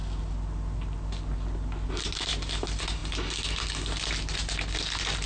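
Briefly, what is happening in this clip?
A plastic chocolate-bar wrapper being crinkled and handled.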